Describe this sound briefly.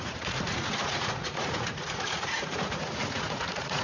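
Wooden floating dock being crushed by a superyacht's bow: a dense, continuous run of cracking, crackling and splintering wood.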